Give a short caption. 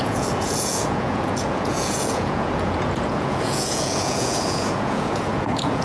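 A person eating Buldak spicy instant noodles.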